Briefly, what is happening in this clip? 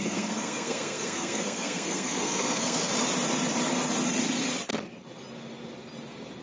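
Truck engine droning inside the cab under a loud, steady rushing noise.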